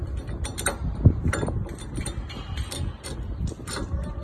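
Irregular light metal clicks and scrapes of stainless steel parts being fitted by hand into a dumpling machine's hopper.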